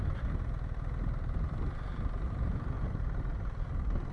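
BMW R 1300 GS motorcycle's boxer-twin engine running at a steady pace on a hard-packed dirt trail, a dense, even low rumble mixed with riding noise.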